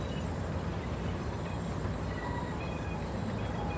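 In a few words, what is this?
band saw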